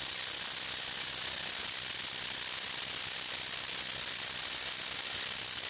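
Ridgid Octane 1/4-inch cordless impact driver on a 3 Ah battery hammering steadily on a wheel lug nut torqued to about 110 ft-lb. It stops abruptly near the end.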